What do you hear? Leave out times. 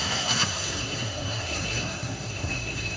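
F-16AM Fighting Falcon's Pratt & Whitney F100 turbofan at low power on the landing rollout: a high whine of several tones that slowly falls in pitch and fades steadily as the jet rolls away down the runway.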